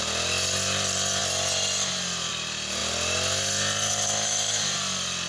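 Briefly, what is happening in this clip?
Small petrol engine of a shoulder-slung brush cutter running with a metal blade through standing wheat.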